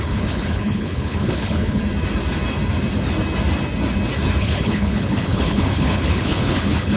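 Union Pacific freight train's loaded gravel hopper cars rolling past on the rails, a steady, continuous rumble of wheels on track.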